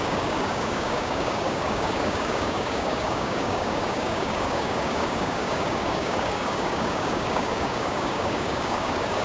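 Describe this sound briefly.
A steady, even rushing noise, mid-pitched, with no separate sounds standing out from it.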